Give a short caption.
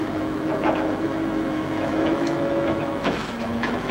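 AutoVacC robotic industrial vacuum cleaner running as it drives itself.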